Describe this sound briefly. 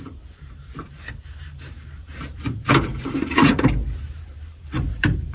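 A car battery being shifted and set down in the engine bay, plastic case scraping against metal.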